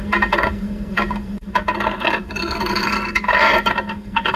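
The scribe point of a hermaphrodite caliper scratching along the hard mill scale of steel bar stock in a series of short, uneven scraping strokes, marking a layout line. A steady low hum runs underneath.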